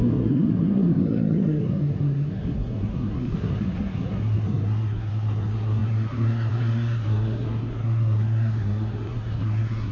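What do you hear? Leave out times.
Motor scooter's engine running in city traffic, with wind and road noise on the microphone.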